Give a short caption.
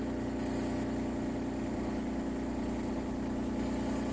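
Correa FOX 40 milling machine cutting a metal block: a steady drone of the spindle and cutter, with several held tones.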